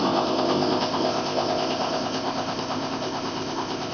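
HO-scale model trains of tank wagons running on the track: a steady whirr of the model locomotives' electric motors over the rattle of small wheels on the rails.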